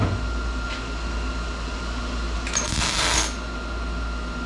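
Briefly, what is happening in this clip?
Welder laying tack welds on a custom exhaust pipe under the car.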